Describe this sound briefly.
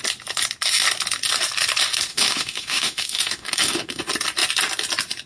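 Foil wrapper of a 2017-18 Upper Deck Series 2 hockey card pack crinkling and tearing as it is ripped open by hand.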